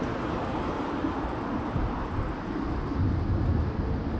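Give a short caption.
Tatra trams running on street track.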